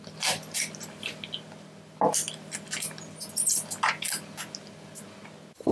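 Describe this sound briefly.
Close-miked wet mouth sounds of eating a small candy.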